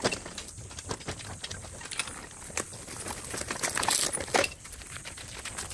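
Metal rattling and clanking of a small boat trailer being wheeled over dry grass, with scattered light knocks and one sharp clank about four and a half seconds in.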